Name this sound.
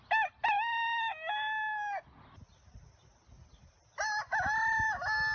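rooster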